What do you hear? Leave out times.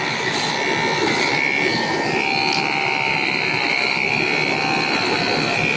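Electric animal hair clippers running against a dog's foreleg, shaving the site for an IV catheter. A steady high buzz that grows louder and softer as the blade is pressed and passed over the fur.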